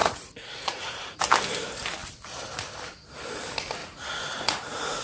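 Footsteps crunching and rustling through dry leaves and debris in a repeated, uneven rhythm, with a few sharp clicks.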